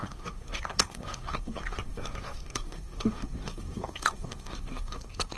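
Close-miked chewing of spicy stir-fried webfoot octopus: an irregular run of sharp, crunchy clicks.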